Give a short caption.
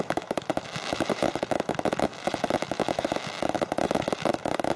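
Aerial fireworks going off in quick succession: a dense, unbroken crackle of many small sharp reports from the bursting shells and their stars.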